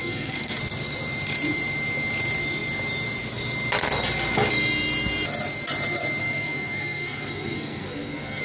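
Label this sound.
mixer jar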